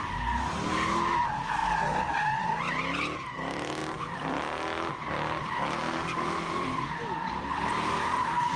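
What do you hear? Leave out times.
Yellow Pontiac GTO doing a burnout and donuts.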